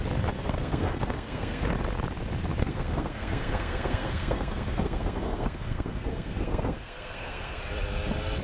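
Kawasaki Z900's inline-four engine pulling up a hill road, its note climbing several times as the rider accelerates and easing off briefly about three-quarters of the way through. Heavy wind buffeting on the microphone rides over it.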